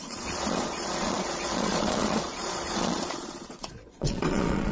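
Sewing machine running a seam through layered cotton for nearly four seconds, then stopping, followed by a few sharp clicks near the end.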